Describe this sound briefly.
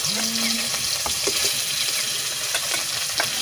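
Pieces of fish frying in hot oil in a wide kadai: a steady sizzle with scattered crackles as more pieces are slid in and turned with a spatula.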